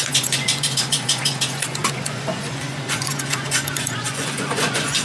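Light metallic clicks and taps of small metal parts and tools being handled, with two sharper clicks, one just after the start and one about two seconds in, over a steady low hum.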